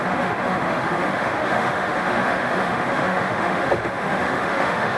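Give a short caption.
Steady road noise inside a moving car's cabin: tyres and engine rushing evenly at freeway speed, with a few brief bumps.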